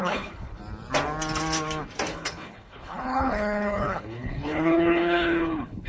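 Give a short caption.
A calf bawling in about five long, loud calls, each rising and falling in pitch.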